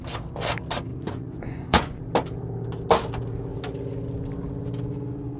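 A screwdriver working stuck, rusted screws on a Cessna 310's aluminium engine cowling: a string of sharp metallic clicks and scrapes, two louder ones about one and a half and three seconds in. Under it runs a steady low engine hum.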